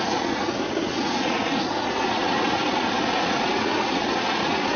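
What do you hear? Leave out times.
Brass gas blowtorch burning steadily as its flame is played over the heat-shrink parts of an 11 kV XLPE cable termination to shrink them on.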